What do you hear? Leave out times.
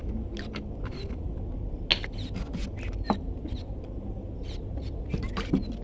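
Crunching bites and chewing of a dry chunk of multani mitti (Fuller's earth clay).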